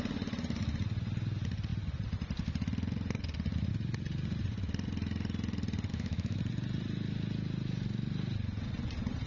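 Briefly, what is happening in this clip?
Motorcycle engine and road noise heard from the rider's own bike at low speed in stop-and-go traffic, a steady low rumble that swells and eases as the throttle opens and closes.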